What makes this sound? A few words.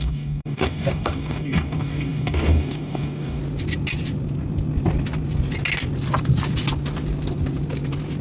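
rotary cutter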